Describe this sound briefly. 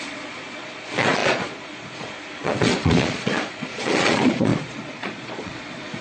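A plastic-coated oilcloth sheet crinkling and rustling in several short bursts as a cat scrambles under and over it, with light knocks on a wooden floor.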